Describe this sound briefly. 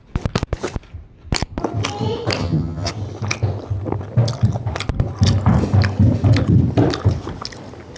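Close-miked chewing and biting of a person eating a soft tortilla wrap filled with steak, kimchi and vegetables. It comes as a dense, uneven run of mouth clicks and smacks.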